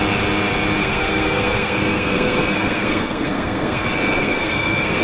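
Simson moped's 50 cc two-stroke engine running steadily while riding, with wind noise. About halfway through, the engine's steady tone blurs into a rougher, noisier sound.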